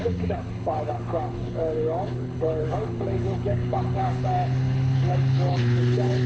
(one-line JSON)
{"title": "Silverstone Circuit, Towcester, UK - british motorcycle grand prix ... 2021", "date": "2021-08-27 09:00:00", "description": "moto three free practice one ... maggotts ... dpa 4060s to MixPre3 ...", "latitude": "52.07", "longitude": "-1.01", "altitude": "158", "timezone": "Europe/London"}